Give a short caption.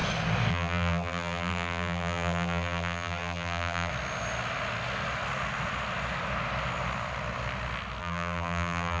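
Zlin Z-137T Agro Turbo's turboprop engine running on the ground.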